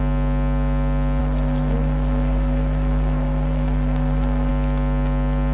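Steady electrical mains hum with a stack of buzzing overtones, carried through the lecture hall's microphone and sound system during a pause in the talk.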